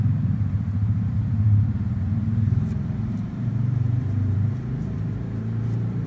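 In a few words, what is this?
vehicle engine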